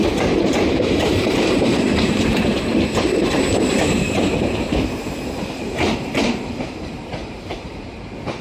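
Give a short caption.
Class 313 electric multiple unit running through the station.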